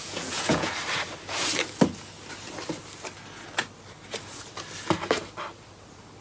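Stiff printed cards and a cardboard box being handled: a few soft rustles and light taps, dying away near the end.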